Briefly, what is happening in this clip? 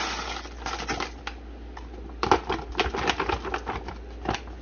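Freeze-dried meal (rice, vegetables, chicken, cheese-sauce powder) pouring out of its pouch into a stainless steel pot of just-boiled water.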